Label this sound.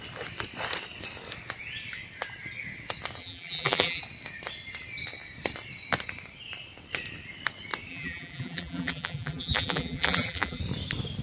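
birds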